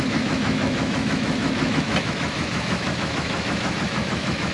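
Fishing boat's engine idling with a steady, evenly pulsing low rumble.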